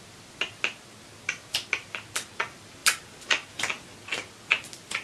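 Fingers snapping: a run of short, sharp clicks, about two to three a second at uneven spacing.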